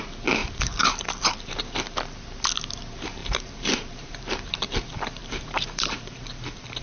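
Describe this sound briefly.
Biting and chewing a Raffaello candy, a crisp wafer shell with coconut and almond, with irregular small crunches and mouth sounds throughout.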